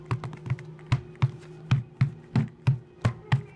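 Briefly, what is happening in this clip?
A doll's shoes knocking on a hardwood floor as the doll is made to dance.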